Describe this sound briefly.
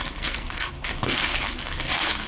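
Plastic cling film crinkling and crackling as it is wrapped by hand around a raw salmon fillet.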